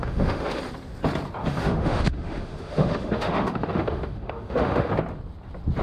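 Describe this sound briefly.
Plastic trash bags rustling and crinkling as they are handled and carried close to the microphone, in irregular bursts with some bumps.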